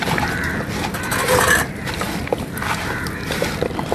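Hands squishing and turning raw chicken pieces in masala, shallots and green chillies in an aluminium bowl, a soft wet squelching that comes and goes about once a second.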